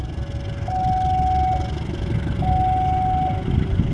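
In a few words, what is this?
crossing alarm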